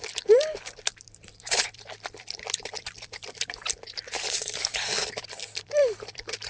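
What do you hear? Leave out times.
A person eating close to the microphone: chewing and crunching, with a fork clicking and scraping on a plate, many small clicks throughout.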